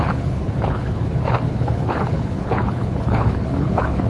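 Footsteps of a person walking at a steady pace on an outdoor path, about one and a half steps a second.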